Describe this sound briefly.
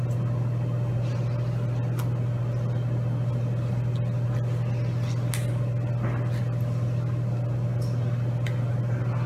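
Steady low electrical or ventilation hum of room background noise, with a fainter steady higher tone above it and scattered faint clicks and rustles.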